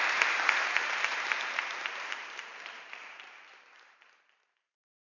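Audience applauding, many hands clapping, fading out over about four seconds.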